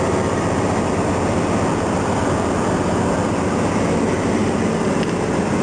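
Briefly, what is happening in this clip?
Tractor-trailer driving at a steady speed: a continuous drone of the diesel engine mixed with road and tyre noise, with no change in pitch or level.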